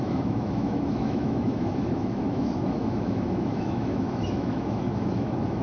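Class 345 electric train running through a tunnel, heard from inside the carriage: a steady low rumble of wheels on rail.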